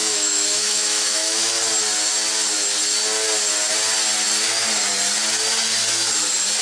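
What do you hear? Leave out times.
Small brushless electric motor and propeller of a foam RC plane running in a hover, the buzz wavering up and down in pitch as the throttle is constantly worked to hold the plane in place. A faint high whine rides above it.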